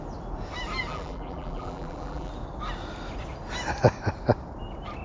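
Geese honking: three short, loud honks in quick succession about three and a half seconds in, with fainter bird calls about half a second in, over a steady low rumble.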